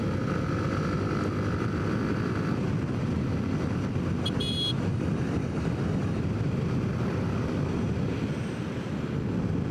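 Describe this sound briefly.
Faired sport motorcycle cruising steadily, its engine and riding noise a steady low rumble heard from the rider's seat.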